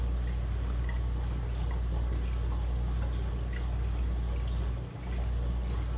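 Reef aquarium with its circulation pumps running: a steady low hum under faint trickling and dripping water. The hum dips briefly once, about three-quarters of the way through.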